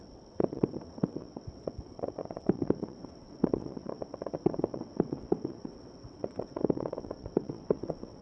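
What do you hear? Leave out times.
Aerial fireworks crackling.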